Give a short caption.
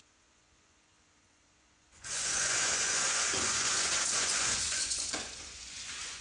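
Vertical window blinds being drawn open.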